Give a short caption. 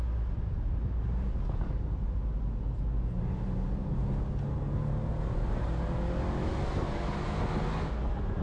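BMW Z4 convertible's engine pulling hard, its revs climbing and dropping back several times as it works through the gears, over steady road and wind noise.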